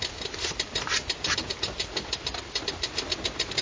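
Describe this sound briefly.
Heavy rain drumming steadily on a car roof, a dense, even patter.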